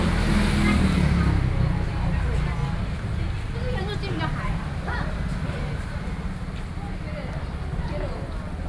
Walking on the streets, Various shops, Traffic Sound
Binaural recordings, Sony PCM D50
Taipei City, Taiwan, 12 October